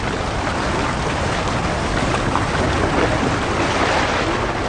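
Steady, even rush of water along a shoreline.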